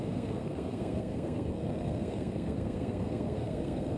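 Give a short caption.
Onboard sound of a Porsche GT3 at speed on a race track: loud, steady engine noise mixed with heavy rushing wind and road noise on the exterior camera mount.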